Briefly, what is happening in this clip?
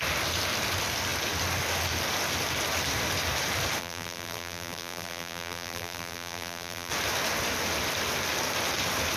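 Heavy rain falling steadily, a dense, even hiss of drops on the ground and on leaves.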